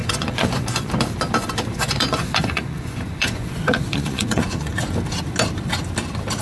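Ratchet wrench with a 10 mm socket clicking in short, irregular runs on the wiper motor mount bolts, over a steady low hum.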